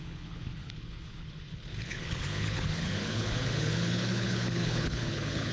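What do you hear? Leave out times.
Jeep Cherokee 4.0 straight-six revved hard in two long bursts, wheels spinning as it struggles to climb out of deep mud.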